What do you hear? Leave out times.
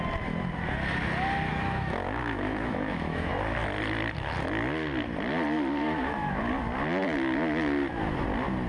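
Kawasaki KX450F four-stroke single-cylinder motocross engine heard up close from an onboard camera, revving up and dropping back again and again as the rider accelerates, shifts and backs off through the track's sections.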